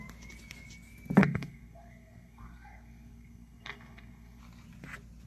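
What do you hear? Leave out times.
A few sharp knocks over a steady low hum.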